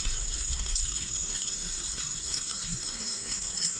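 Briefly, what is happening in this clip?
Steady high-pitched drone of insects in the riverside vegetation, with short ticks at a regular pace.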